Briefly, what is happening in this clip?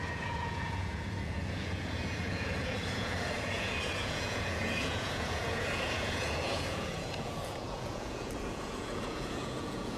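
Norfolk Southern diesel freight locomotive sounding its horn chord for a grade crossing.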